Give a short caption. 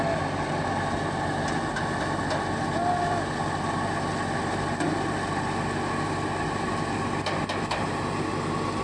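Tractor-driven wheat thresher running steadily while threshing wheat sheaves.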